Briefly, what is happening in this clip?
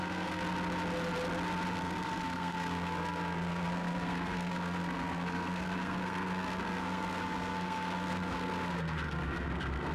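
ATV engine running steadily at cruising speed, loud and close.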